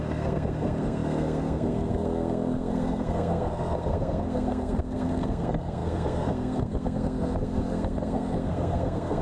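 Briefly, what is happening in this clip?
Motorcycle engine running under way, heard from on board with wind rush over the microphone.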